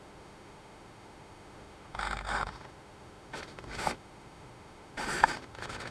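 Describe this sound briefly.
A faint steady hiss from the onboard camera on an RC P-51D Mustang model.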